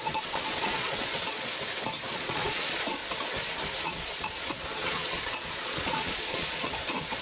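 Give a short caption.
Pieces of meat sizzling as they fry in a black pot, with a metal spatula stirring and scraping against the pot in frequent short clicks.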